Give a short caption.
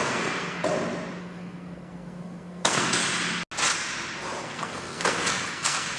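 Aluminium-alloy roller shutter door being worked by hand: the slats rattle and clatter as the curtain runs along its guides, with metallic clinks and knocks.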